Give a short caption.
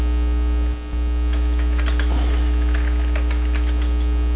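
Irregular bursts of typing on a computer keyboard, clicking in short runs with pauses between, over a loud steady electrical mains hum.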